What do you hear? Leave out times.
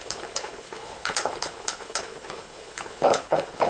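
Wooden spoon beating thick gram-flour batter in a glass mixing bowl.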